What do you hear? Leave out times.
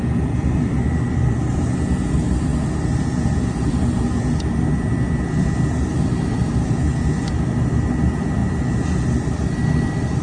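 Steady whir of an electric shop machine motor running at constant speed, with a thin high whine held throughout and a few faint clicks.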